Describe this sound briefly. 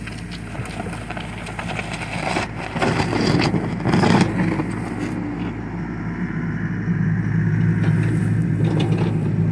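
John Deere 60G compact excavator's diesel engine running steadily, swelling louder several times as the hydraulics take load. Over it the bucket scrapes and crunches through soil, with occasional knocks.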